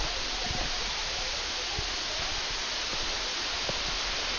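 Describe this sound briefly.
Steady outdoor hiss with a low rumble and scattered thumps of footsteps and a handheld camera as someone climbs over rocks on foot; a few faint bird chirps.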